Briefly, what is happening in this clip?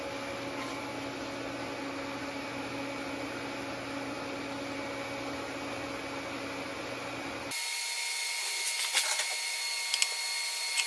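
TIG welding arc on aluminum, buzzing in several short stitches that swell and fade.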